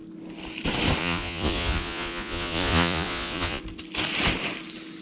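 Plastic wrap and bubble wrap crinkling and rustling as a wrapped steering wheel is handled, starting about half a second in, with small crackles throughout.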